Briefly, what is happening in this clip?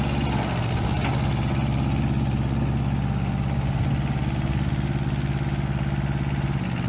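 Kubota L185DT tractor's Z751 two-cylinder diesel engine running steadily.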